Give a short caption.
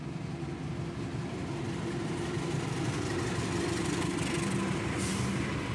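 Diesel-hauled long-distance passenger train passing close along a platform.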